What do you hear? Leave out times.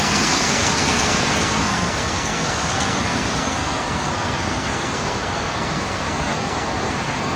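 Steady rumble and hiss of city traffic.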